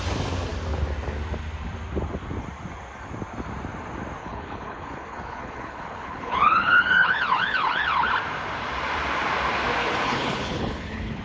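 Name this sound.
siren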